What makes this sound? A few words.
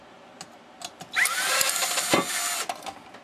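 power drill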